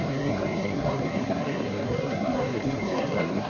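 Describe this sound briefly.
Steady trickling and gurgling of circulating aquarium water, with scattered small drips and a faint steady high tone.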